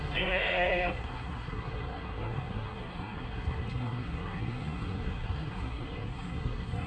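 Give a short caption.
Wind rushing over the microphone of a tandem paraglider flying low along a slope.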